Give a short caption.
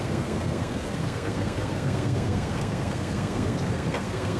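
Steady rain falling, with thunder rolling in.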